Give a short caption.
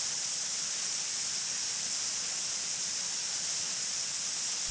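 Fudo Falls, a narrow waterfall splashing down a rock face, giving a steady rushing hiss that sits high in pitch and does not change.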